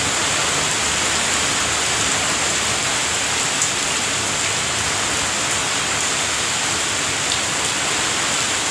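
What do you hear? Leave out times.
Steady rain falling, an even hiss of drops throughout.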